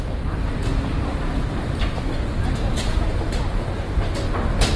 Xinpu Station, Banqiao District - walking into the MRT station
walking into the MRT station
Please turn up the volume a little. Binaural recordings, Sony PCM D100+ Soundman OKM II
31 July, ~09:00